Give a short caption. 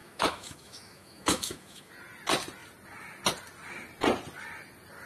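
Small hand hatchet chopping and trimming a piece of wood held on a wooden block.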